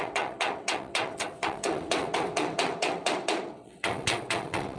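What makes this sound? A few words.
chipping hammer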